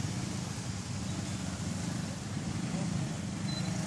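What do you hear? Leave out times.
Many small motor scooters running and creeping along in a jammed street, a steady low engine drone from the crowd of bikes.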